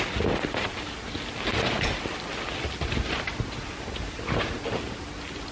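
Handling noise: a string of soft knocks and rustles as the camera is picked up and moved about.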